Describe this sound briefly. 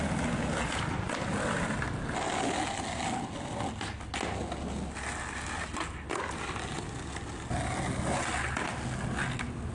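Skateboard wheels rolling on rough asphalt.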